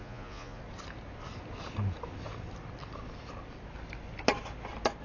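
Person eating noodles with chopsticks: small mouth and handling noises, a soft thump about two seconds in, then two sharp clicks of tableware near the end as the bowl is set down.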